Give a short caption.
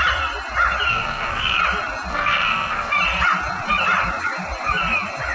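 A group of crows cawing repeatedly, many harsh calls in quick overlapping runs with only brief gaps. A few short, thin whistled notes are mixed in.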